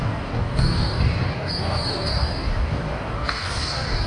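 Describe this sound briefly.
Basketball being dribbled and bouncing on a hardwood gym floor, with sneakers squeaking in many short high chirps and feet thudding as players run the court.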